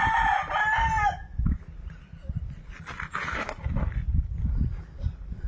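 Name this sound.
rooster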